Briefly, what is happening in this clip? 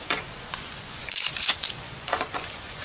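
Dry twigs snapped by hand and packed into a small clay stove.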